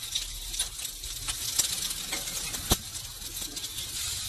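Egg-coated potato kababs sizzling in shallow oil on a flat griddle (tawa), with light clicks of metal tongs against the pan and one sharp metal tap about three seconds in as a kabab is turned.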